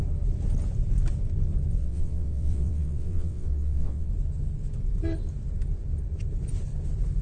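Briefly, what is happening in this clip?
Street traffic with a steady, loud low rumble, broken by short vehicle horn toots.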